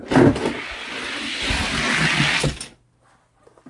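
Two die-cast toy cars racing down a gravity drag track: a sharp clack as they are released, then the rattling rumble of their wheels on the track, growing louder as they near the bottom and cutting off suddenly just under three seconds in as they finish.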